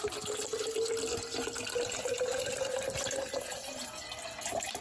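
Water poured from a plastic bottle into a stainless steel Stanley tumbler: a steady splashing stream whose tone rises slowly as the cup fills.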